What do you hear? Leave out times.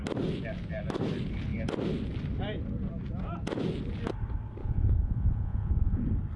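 Live-fire gunfire from rifles and machine guns: sharp shots over a continuous low rumble.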